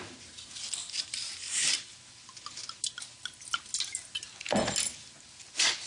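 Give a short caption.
Kitchen handling sounds.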